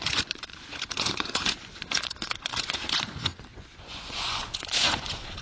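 Crinkling and rustling of plastic lure packaging with irregular small clicks, as soft-plastic jig lures are rummaged through and handled.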